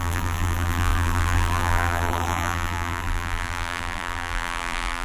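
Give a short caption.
Car engine idling with a deep, low rumble.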